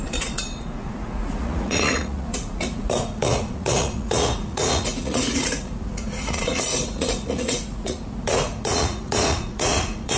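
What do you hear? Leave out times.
Hand hammer striking a steel bar on an anvil.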